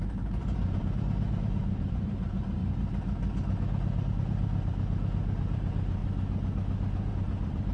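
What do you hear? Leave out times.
Saab 9-3's four-cylinder turbocharged Ecopower engine idling steadily, the engine of a video about an unspecified engine problem.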